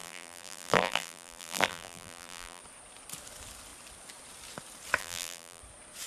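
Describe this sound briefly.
Dead, weathered tree trunk cracking and splintering as it is wrenched apart by hand.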